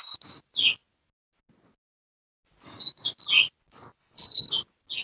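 A small bird chirping: three short, high chirps in quick succession, then after a pause of about two seconds a longer run of about ten short chirps.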